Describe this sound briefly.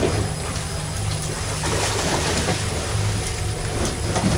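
Boat engine running steadily under wind and water noise, with a few sharp knocks.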